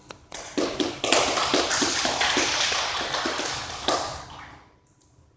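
Applause from a small audience, with one person clapping close by. It starts about half a second in, holds for about three seconds, then dies away.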